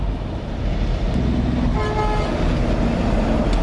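Traffic outdoors: a car-carrier semi-truck passing, with steady low engine and road rumble. A horn toots once, briefly, about two seconds in.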